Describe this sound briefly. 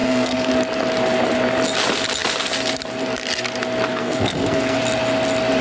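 Bagless upright vacuum cleaner running steadily with a constant whine, its head pushed back and forth over carpet littered with small bits that crackle and rattle as they are sucked up.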